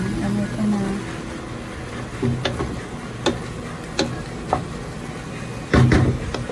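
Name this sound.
stirring pot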